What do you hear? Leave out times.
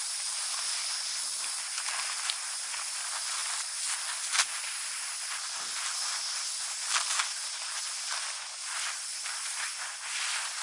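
Garden hose pistol-grip spray nozzle spraying water onto soil and straw, a steady hiss.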